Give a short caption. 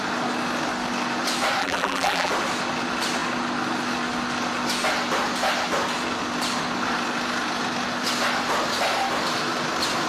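Biscuit feeder and press of a chocolate depositor line running: a steady machine hum under constant noise, with frequent sharp clicks and knocks of the mechanism at an uneven pace.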